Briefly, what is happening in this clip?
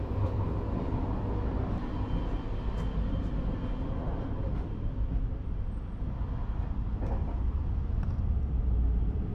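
JR Shikoku 8600 series electric train running, heard from inside the car: a steady low rumble with scattered light clicks and rattles.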